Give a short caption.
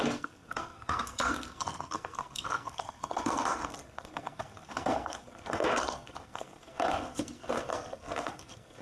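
Close-up crunching and chewing of hard lumps of white edible chalk (nakumatt).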